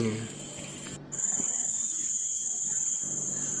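Insects chirring in one steady high-pitched drone, which breaks off briefly about a second in and comes back louder.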